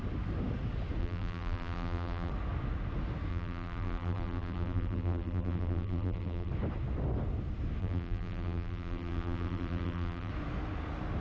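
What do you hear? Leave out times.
Road traffic heard from a moving bicycle: the engines of passing cars and heavier vehicles.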